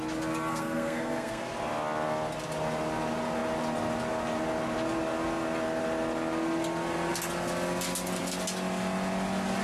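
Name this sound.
car engine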